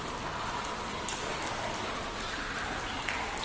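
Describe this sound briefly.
Water drops falling and dripping in a cave, a steady patter over a constant wash of water noise, with scattered sharper drips.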